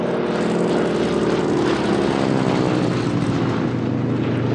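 North American T-6 Texan/Harvard's nine-cylinder Pratt & Whitney R-1340 Wasp radial engine and propeller at power in a low fly-by, the engine note dropping in pitch about halfway through as the aircraft passes.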